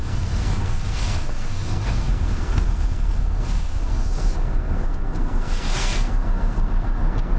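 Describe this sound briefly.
Road and engine noise inside a moving car's cabin: a steady low rumble.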